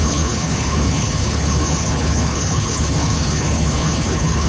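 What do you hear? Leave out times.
Steady low rumble with an even hiss, unchanging throughout, with no distinct events.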